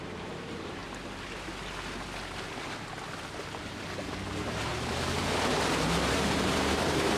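Off-road SUV driving through a muddy, waterlogged track, its engine running under load while the tyres churn and splash through mud and water. It grows louder as it approaches, is loudest from about five and a half seconds in as it passes close, and stays loud to the end.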